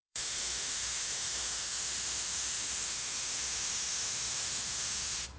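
Compressed-air gravity-feed paint spray gun spraying paint in one continuous steady hiss, cutting off suddenly about five seconds in as the trigger is released.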